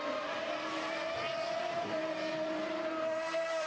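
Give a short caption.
Súper TC2000 touring cars passing one after another at racing speed, their engine notes rising and falling as they approach, change gear and go by. Several cars overlap at times.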